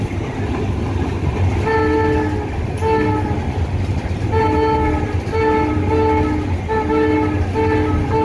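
Locomotive horn sounding a string of about nine short blasts, each a chord of several notes, coming quicker and closer together in the second half. Under it runs the steady rumble of the EMD 8-645 diesel engine and the rolling train, heard from inside the cab.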